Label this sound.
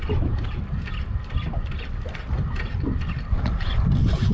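fishing reel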